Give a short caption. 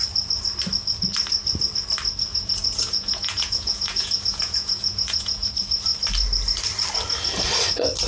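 Cockatiels pecking at seed feed, faint scattered clicks.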